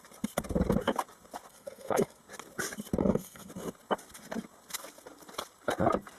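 Hands working moulding sand into a tin-can mould on a wooden board: sand scooped and dropped in, packed down with a wooden block, and the board handled. The sound is a series of short thumps and scuffs, the loudest about two and three seconds in and again near the end.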